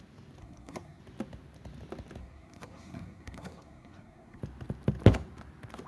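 Light, irregular taps and clicks of a stylus writing on a tablet, several a second, with one louder knock about four and a half seconds in.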